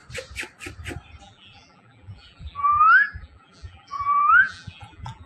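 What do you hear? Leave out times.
Indian ringneck parakeet calling.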